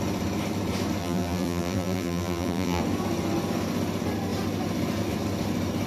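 Electric hair clippers running with a steady buzz while the barber trims the back and sides of a client's head. There is a short knock near the end.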